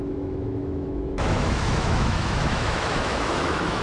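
Sea-Doo jet ski running along the water with a steady engine hum, then about a second and a half in a sudden, louder rush of spray and wind takes over as the hull throws water.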